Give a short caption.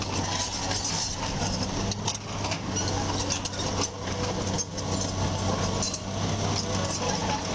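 Diesel engine of a Fiat-Hitachi FH200 crawler excavator running steadily at idle.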